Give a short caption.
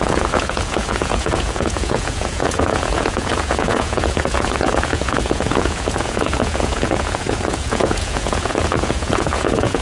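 Steady rain falling, a dense, irregular patter of many drops striking close by.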